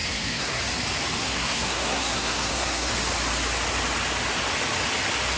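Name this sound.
stream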